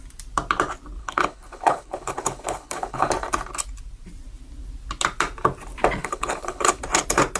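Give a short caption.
Small clicks, taps and scrapes of hand work on a small radio: a Phillips screwdriver backing out tiny screws from the plastic case, and loose screws and parts set down in a plastic parts tray. The clicks come irregularly, with a few sharper, louder ones and denser clusters of small clatter.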